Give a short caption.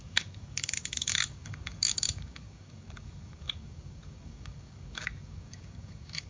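Shimano spinning reel being handled and taken apart.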